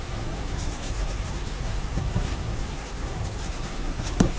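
Pencil writing on paper: a quiet, steady scratching of the lead as words are written out.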